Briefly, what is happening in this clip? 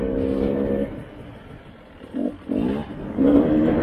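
Dirt bike engine heard from the rider's own bike, revving up and down with the throttle and gear changes.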